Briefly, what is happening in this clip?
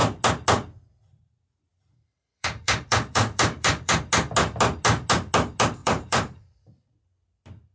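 Hammer striking rivets in a wooden dory's planking.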